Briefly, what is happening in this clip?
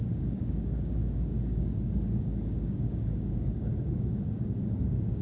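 Steady low cabin rumble of an Embraer 190 jet in flight, heard from a window seat over the wing: its wing-mounted GE CF34-10E turbofans and the rush of air over the fuselage.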